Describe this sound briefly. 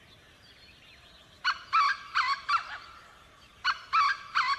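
Bird calls: four bursts of quick repeated notes, coming in two pairs, with faint chirps between them.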